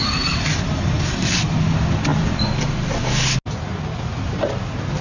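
Young coconut husk being torn apart by hand: a few short fibrous tearing sounds over a steady low hum of street traffic. The sound drops out for an instant a little past halfway.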